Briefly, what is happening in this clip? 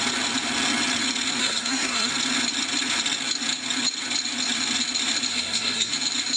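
Craftsman 100 belt-driven drill press running with a twist bit cutting into a steel bar.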